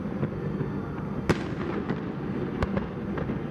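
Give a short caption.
Aerial firework shells bursting in a display.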